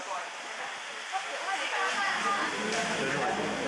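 Background chatter of several people talking at once around dining tables, over a steady hiss.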